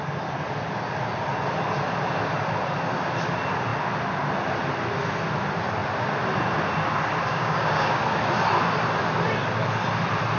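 Steady road traffic noise from cars passing on a busy street.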